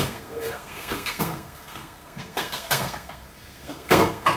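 Handling noise as a work lamp is moved and adjusted over the bench: a few scattered knocks and rustles, the loudest near the end.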